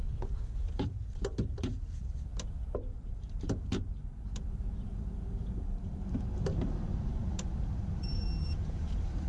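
Irregular metallic clicks and knocks of hand tools as the fuel pump's mounting bolts are tightened, most of them in the first few seconds, over a steady low rumble.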